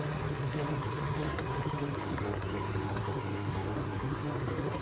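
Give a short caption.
Several vintage Oliver farm tractors driving slowly past one after another, their engines running steadily at low speed.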